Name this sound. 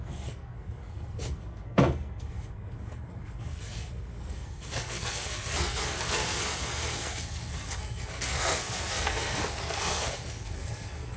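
cabinet door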